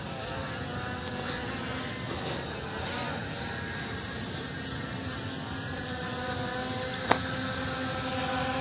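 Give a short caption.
P18 Pro quadcopter's brushless motors and propellers buzzing in flight, the pitch rising and falling as it manoeuvres. A few sharp clicks stand out.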